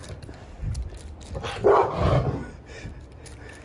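A bully-breed dog barks once, about two seconds in, playfully worked up by a squirt bottle being waved at it.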